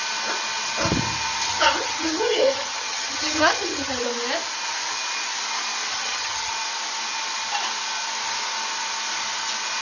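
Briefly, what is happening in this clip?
Handheld hair dryer running steadily: a continuous rush of air with a faint motor whine, blowing on a wet blue-and-gold macaw's feathers.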